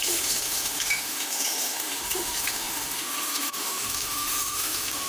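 Potato wedges frying in hot mustard oil in a kadhai: a steady sizzle with fine crackling.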